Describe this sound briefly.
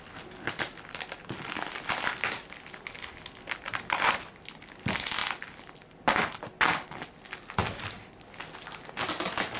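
Plastic packaging crinkling and rustling as yellow plastic courier tape and a plastic mailer bag are pulled and torn off a cardboard parcel, in irregular rustles and short rips.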